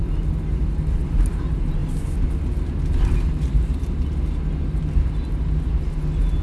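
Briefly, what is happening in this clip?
Cabin noise of an Airbus A320-200 rolling along the runway after landing: a steady low rumble with a faint hum running through it.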